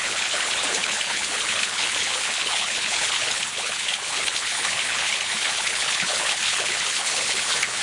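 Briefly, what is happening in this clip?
Steady rush of falling water: a waterfall pouring into a pool.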